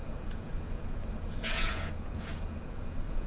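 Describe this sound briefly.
Chef's knife chopping green onion on a plastic cutting board: sharp knocks of the blade on the board.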